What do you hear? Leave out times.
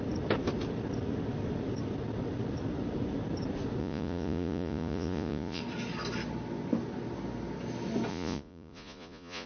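Programat dental ceramic furnace running with a steady mechanical hum.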